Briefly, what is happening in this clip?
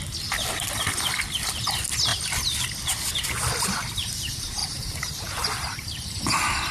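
Small birds chirping in the background, many short high calls.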